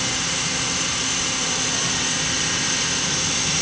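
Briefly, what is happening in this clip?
INDEX ABC CNC lathe running: a steady machine hum with several high, steady whining tones over it.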